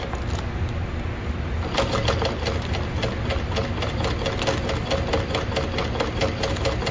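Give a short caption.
Industrial-style sewing machine stitching a basting seam through layered fabric and zipper tape: a short start.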